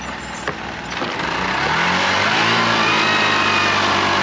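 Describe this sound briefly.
Vehicle engine revving up and pulling under load as it drags a boat up out of the water by a rope and soft shackles.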